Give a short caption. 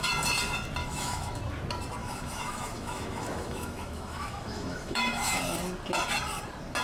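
Food sizzling in a hot pan.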